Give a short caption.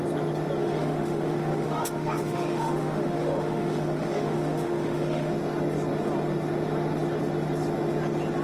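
Airliner cabin noise as the aircraft moves on the ground: a loud, steady drone of engines and cabin air with two steady low hums.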